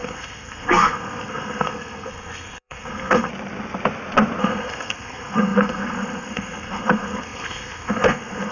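Sewer inspection camera being pushed through a scaled, corroded cast iron sewer pipe: about six sharp knocks at irregular intervals as the camera and push cable bump over the scale, the loudest near the end, over a low steady hum.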